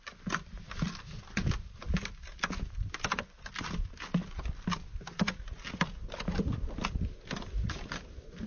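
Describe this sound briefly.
Footsteps of hiking boots on a wooden plank boardwalk.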